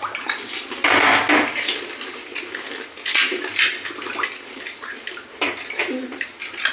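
Eating gupchup (pani puri): crisp puri shells cracked open with fingers and crunched, with light clinks of steel plates and bowls. There is a louder eating noise about a second in and a couple of sharp clicks a little after three seconds.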